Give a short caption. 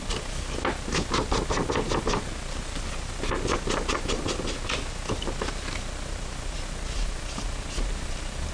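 A Distress Ink pad dabbed and rubbed along the edges and folds of a sheet of patterned paper.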